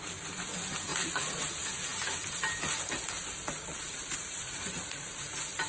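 Chopped onions and ground spices frying in oil in a stainless steel pan: a steady sizzle with scattered small crackles and ticks as the masala is stirred.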